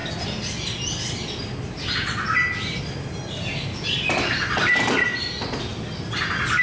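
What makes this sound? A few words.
bird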